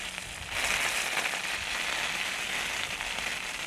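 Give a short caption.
Steady crackling, crunching noise of travel along a snow-packed, gritted road, with irregular low rumbles of wind on the microphone.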